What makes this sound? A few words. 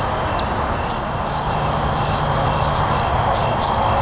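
insects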